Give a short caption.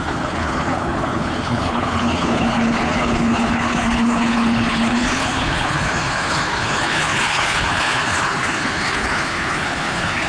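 Saab 340B's GE CT7 turboprop engines running on the ground: a loud, steady engine noise with a pitched hum that wobbles up and down.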